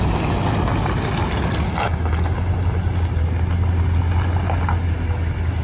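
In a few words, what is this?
pickup truck engine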